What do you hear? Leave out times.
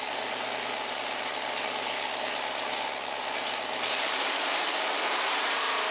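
Supercharged 572-cubic-inch all-aluminum Hemi V8, with twin carburetors, running steadily at low revs.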